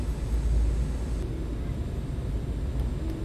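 Airliner cabin noise in flight: a steady low rumble of engines and airflow heard from inside the cabin.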